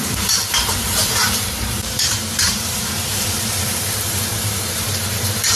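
Onions and tomato–chilli–garlic paste sizzling in an iron kadhai while a steel spatula stirs and scrapes them, with several sharp metal clinks of the spatula on the pan in the first three seconds and once more near the end.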